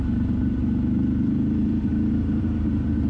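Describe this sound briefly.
ATV engine running steadily under way.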